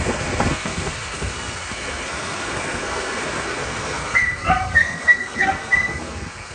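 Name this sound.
rain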